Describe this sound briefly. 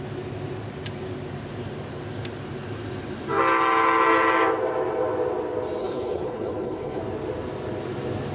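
Amtrak passenger train sounding its horn in the grade-crossing pattern of long, long, short, long as it approaches.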